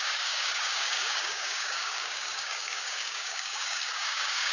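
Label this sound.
running water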